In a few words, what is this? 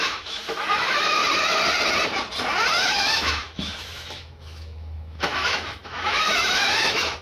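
electric motor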